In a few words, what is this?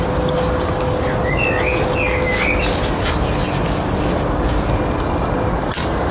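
strap buckle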